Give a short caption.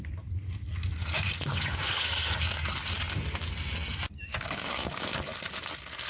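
A car tyre rolling slowly over objects on asphalt, crushing gel water beads and foil-wrapped snack packets with dense crackling and popping, in several short takes that cut off suddenly. A low rumble runs underneath.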